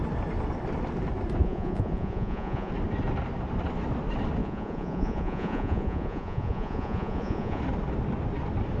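Electric go-kart driving on the track: a loud, steady rolling rumble of tyres and chassis with a few faint clicks.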